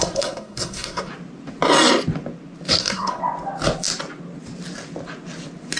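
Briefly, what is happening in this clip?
Kitchen knife slicing a sweet red bell pepper on a plastic cutting board: a run of irregular knife strokes tapping through the pepper onto the board.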